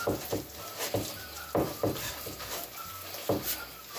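Hands kneading a soft yeast dough of flour and cornmeal, with warm water just added, in a plastic bowl: a run of short, irregular sounds, the loudest nearly two seconds in.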